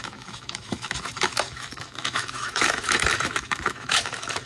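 Die-cast toy cars clicking and rattling, with scattered light clicks and a quick flurry of them about three seconds in.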